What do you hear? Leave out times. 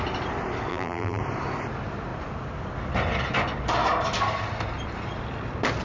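Aggressive inline skates on concrete and metal rails: stretches of rolling and grinding noise broken by several sharp clacks and slaps of skates hitting rails and landing.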